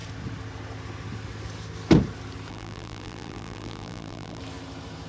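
Pickup truck engine idling with a steady hum, and a single sharp thump about one and a half seconds in.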